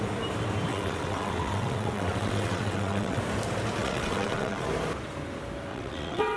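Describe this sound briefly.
Road traffic running steadily with vehicle horns honking.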